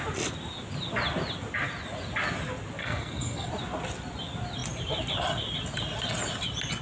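Chickens clucking, with a run of short high chirps around the middle. A sharp clink of a fork on a plate comes near the end.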